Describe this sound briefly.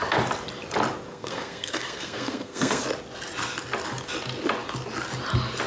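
People chewing crunchy Doritos Flamin' Hot tortilla chips and picking them off metal trays: irregular crunches and small clicks.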